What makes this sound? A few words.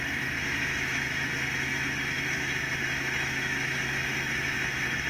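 race car engine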